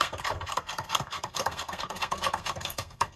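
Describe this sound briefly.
Rapid small metallic clicks and rattles of bolts, washers and a steel mounting plate being handled and screwed in by hand on an antenna panel.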